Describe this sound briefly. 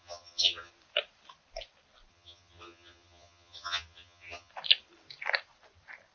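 Close-miked chewing of bread.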